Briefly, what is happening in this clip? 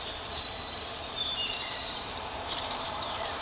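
Wild birds calling: short chirps and whistled notes scattered throughout.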